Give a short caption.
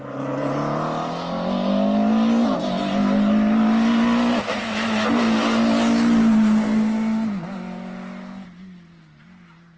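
Renault Clio RS Cup race car's four-cylinder engine revving hard, its pitch climbing and dropping again and again as it accelerates, shifts and lifts between the cones.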